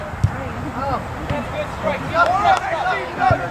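Soccer players shouting short calls to each other during play, with two sharp thuds of the ball being kicked, about half a second in and again near the end.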